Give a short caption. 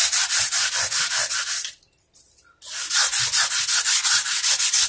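A 180-grit abrasive pad on a block, rubbed rapidly back and forth along a mandolin's metal frets, a dry scratchy sanding that levels and crowns them. The strokes run in three spells.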